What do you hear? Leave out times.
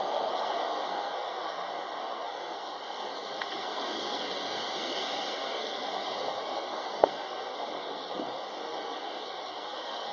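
Sea surf breaking on a pebble beach: a steady wash of noise that swells and fades as each wave breaks and runs up the shore, with a few sharp clicks now and then.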